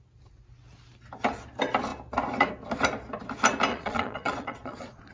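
A plastic thumb knob being turned off its threaded stud by hand, with the steel spanner wrenches it holds against the table saw's sheet-metal underside rattling and scraping. It begins about a second in, as a run of irregular ratchety clicks, several a second.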